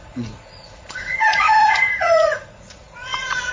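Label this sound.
rooster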